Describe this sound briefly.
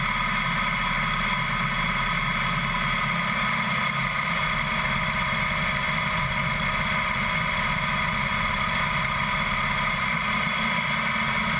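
Harley-Davidson Heritage Softail's V-twin engine running at a steady cruise, mixed with wind and road noise from riding. The sound stays even throughout, with no gear changes or revving.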